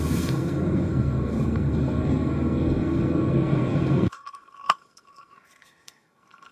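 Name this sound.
car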